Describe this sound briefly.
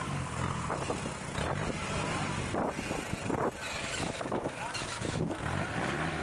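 Off-road 4x4 engine running and revving up and down repeatedly, with scattered knocks and clatter.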